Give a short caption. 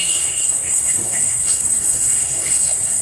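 Steady high-pitched drone of insects, with a few faint short bird chirps over it.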